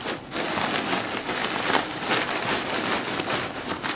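Nylon cushion cover and the plastic air cells inside it rustling and crinkling continuously as a Vicair wheelchair cushion is lifted and handled by hand and air cells are pulled out.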